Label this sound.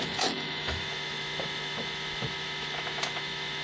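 electrical hum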